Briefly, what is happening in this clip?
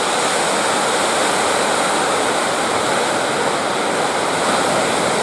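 Ocean surf: waves breaking and washing ashore in a steady, continuous rush.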